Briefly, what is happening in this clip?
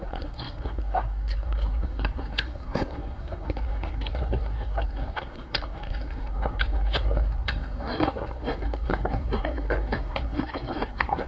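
Close-miked eating: a person chewing mouthfuls of rice and pork belly, with many short, irregular clicks and crunches.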